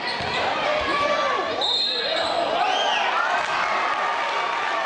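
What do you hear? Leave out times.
Game sound from a basketball court in a gym: the ball dribbling on the hardwood floor, sneakers squeaking, and the crowd's voices and shouts throughout, echoing in the hall.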